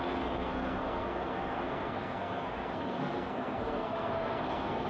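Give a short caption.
A 2022 Formula One car's turbocharged V6 hybrid engine heard from trackside.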